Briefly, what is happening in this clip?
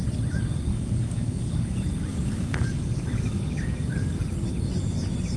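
Insects chirping in fast repeating pulses, with scattered short chirps, over a steady low rumble.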